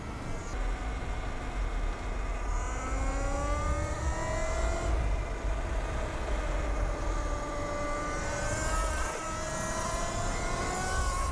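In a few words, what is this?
electric motorcycle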